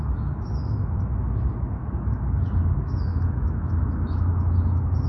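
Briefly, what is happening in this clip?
Small birds chirping in short, repeated high notes over a steady low rumble.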